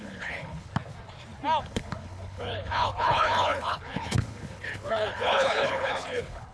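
Soccer ball being struck, sharp thumps about one, two and four and a half seconds in, the last the loudest, with players shouting across the field.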